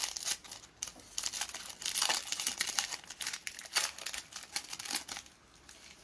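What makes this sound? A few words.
foil wrapper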